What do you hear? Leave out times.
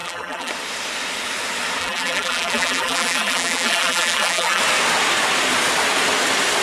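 A passenger train hauled by an EP07 electric locomotive rolls past.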